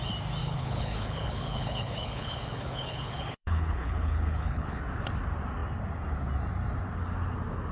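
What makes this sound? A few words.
golf swing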